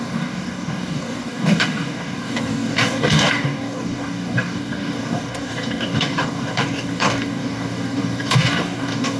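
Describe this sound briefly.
Komatsu PC75UU mini excavator's diesel engine running steadily, with irregular knocks and scrapes as its steel bucket works soil and stones at the road edge.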